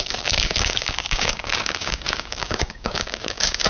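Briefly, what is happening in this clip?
Clear cellophane wrap being torn and peeled off a perfume box: continuous crinkling and crackling made of many sharp little clicks.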